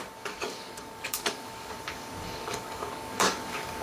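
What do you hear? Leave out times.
Scattered clicks and knocks of hands working inside an opened Synology DS1815+ NAS.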